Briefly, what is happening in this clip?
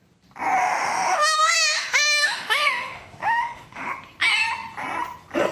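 Dog vocalizing in a run of whines and yips that bend up and down in pitch.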